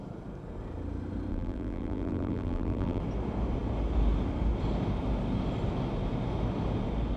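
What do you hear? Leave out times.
Yamaha FZ-25's single-cylinder engine running on the move, heard with heavy wind rumble on the helmet or handlebar microphone.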